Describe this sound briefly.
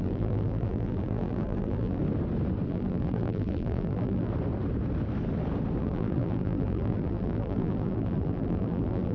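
Wind buffeting the microphone over a Harley-Davidson motorcycle's V-twin engine running at a steady cruise. The noise is loud and even, with no sharp changes.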